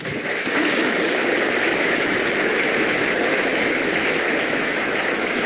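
An audience of many people applauding, the clapping swelling up within the first half second and then holding steady.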